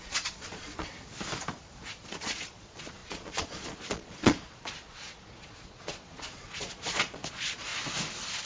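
Trainers stepping, pivoting and scuffing on stone paving slabs, with quick swishes of moving clothing and the swung short polypropylene bat, in a fast, irregular run. The heaviest stamp comes about four and a half seconds in.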